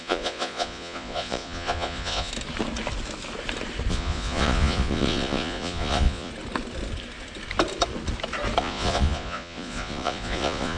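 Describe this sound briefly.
Trek Marlin 7 hardtail mountain bike ridden over rough dirt singletrack: chain, frame and parts clattering with many quick sharp knocks, tyres rolling on dirt, and a low wind rumble on the mic.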